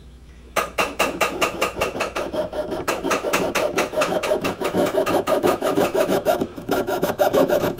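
Jeweller's piercing saw cutting through a hollow pure gold tube with quick, even back-and-forth strokes, about four or five a second. The strokes start about half a second in.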